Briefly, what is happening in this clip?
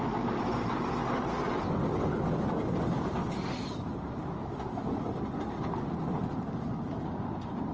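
Heavy loaded lorries' diesel engines running and tyres rolling as the trucks creep past close by.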